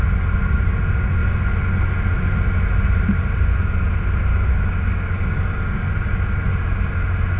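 Boat engine running steadily under way: a low rumble with a steady whine over it. A single sharp click comes a little under three and a half seconds in.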